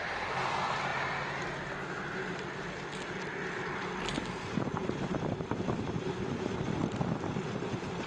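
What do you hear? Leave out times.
Wind buffeting a microphone on a moving bicycle, with a steady hum and rolling road noise, broken by a few sharp knocks.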